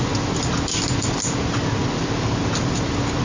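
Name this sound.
metal camera parts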